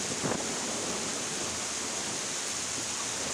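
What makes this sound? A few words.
rain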